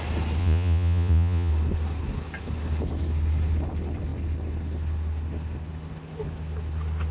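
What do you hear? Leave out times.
Wind buffeting the microphone: a deep rumble that swells and eases.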